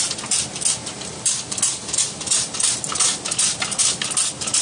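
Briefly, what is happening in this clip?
Hand-held trigger spray bottle squirting diluted acrylic stain onto plaster rock castings.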